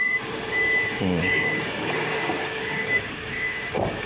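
Toyota Innova Zenix power tailgate closing on its own. Its warning buzzer beeps in a steady high tone about once every two-thirds of a second over a low steady hum, and it ends with a thud as the door shuts.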